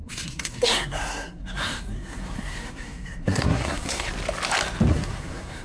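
A short gasp about half a second in, then a run of clunks and thuds from just past halfway.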